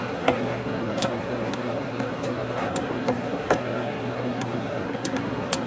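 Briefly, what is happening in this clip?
Scattered sharp clicks and creaks of a Panasonic 5.8 GHz cordless phone handset's plastic shell being flexed and pried by hand.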